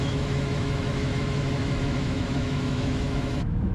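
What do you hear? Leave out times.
Grain truck's engine running under way on gravel and dirt roads, its sound changing abruptly several times.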